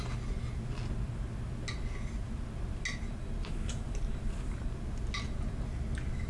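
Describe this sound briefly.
A spoon clinking against a bowl while someone eats, about six light clinks at irregular intervals, over a steady low hum.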